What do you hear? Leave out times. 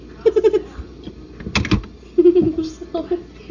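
A child giggling in short bursts of laughter.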